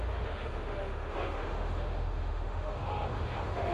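Car driving slowly over a cobblestone street: a steady low engine and road rumble, with faint voices over it.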